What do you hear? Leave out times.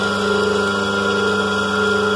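Split-phase induction motor running unloaded with a steady electrical hum.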